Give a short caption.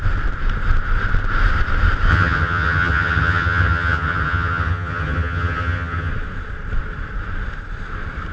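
Skis hissing and scraping over wind-crusted snow on a fast downhill run, with wind buffeting the helmet-camera microphone as a steady low rumble.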